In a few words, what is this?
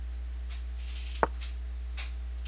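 chess move sound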